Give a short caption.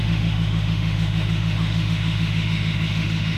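Dodge Challenger SRT Hellcat's supercharged V8 idling with a steady pulsing beat as the car rolls slowly forward into stage.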